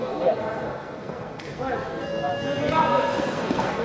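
Voices shouting and calling in a large, echoing arena hall, with one long held call in the second half and a single sharp knock about one and a half seconds in.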